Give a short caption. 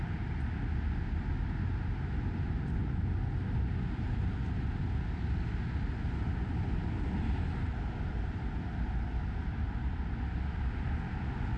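Steady road traffic on a wide city avenue, a continuous rumble of passing cars and trucks.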